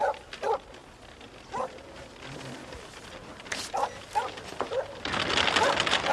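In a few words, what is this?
dog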